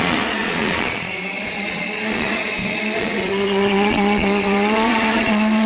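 Hyundai Genesis Coupe doing a burnout: the engine is held at high revs with a steady note while the rear tyres spin and squeal, the pitch dipping briefly and picking back up near the end.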